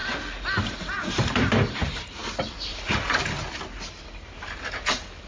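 A few sharp knocks and clicks of metal on metal from hand work on an opened-up Nissan GE13 diesel engine, the loudest pair about a second in and another near the end.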